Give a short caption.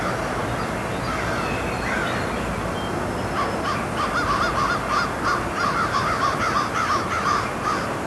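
CN double-stack intermodal freight train rolling past with a steady rumble.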